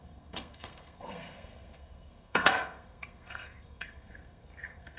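Small parts being handled at a moped's carburettor and air filter: scattered clicks and clinks, a short rustle, and one louder clatter about two and a half seconds in.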